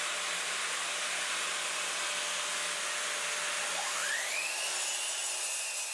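A shop dust extractor runs with a steady loud whoosh of suction. About four seconds in, the Metabo KGS18 LTX 216 cordless miter saw's brushless motor spins up with a quickly rising whine that levels off into a steady high whine as the blade reaches speed.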